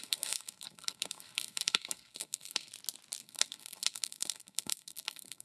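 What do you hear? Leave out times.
Freshly lit campfire of split-wood kindling crackling as it catches: a quick, irregular run of snaps with a few louder pops.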